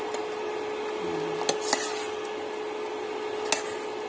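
Steady kitchen hum over a pot of stew on the cooktop, with a few sharp metallic clicks of a ladle against the steel cooking pot.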